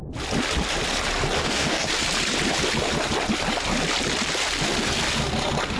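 Muffled underwater sound that cuts sharply, under half a second in, to loud seawater rushing and splashing against a sportfishing boat's side, with wind buffeting the microphone.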